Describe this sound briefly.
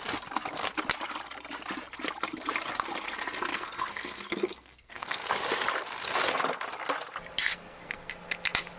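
Packaging crinkling.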